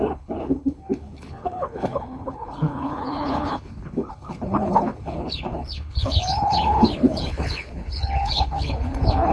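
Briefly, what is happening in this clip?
Flock of Cochin chickens clucking.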